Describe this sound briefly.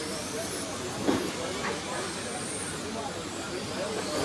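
Electric 1/10-scale RC touring cars racing on carpet: motor whines that rise and fall as the cars pass, over a steady hiss of tyres and drivetrains.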